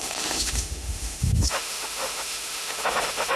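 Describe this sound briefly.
Chestnuts being gathered into a woven bamboo basket.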